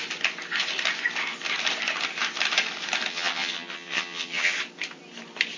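Close rustling and handling noises: a dense run of small crackles and taps.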